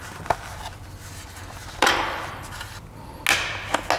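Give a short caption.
Plastic retaining clips of a Honda Civic Type R FL5 steering wheel's front fascia snapping loose as the trim is pried off by hand: about a dozen sharp clicks and snaps at irregular intervals.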